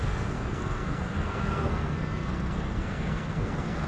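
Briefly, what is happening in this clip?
Motorcycle engine and exhaust running under way over steady road and wind noise.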